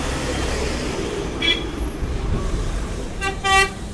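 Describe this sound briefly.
Close road traffic: a heavy vehicle's engine running low and steady as traffic passes.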